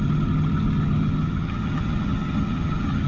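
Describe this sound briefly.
Buell motorcycle's engine running at a steady cruise, heard from the rider's seat.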